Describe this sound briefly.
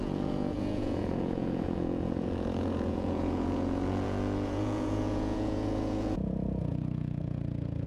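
Sport ATV engine running steadily while cruising.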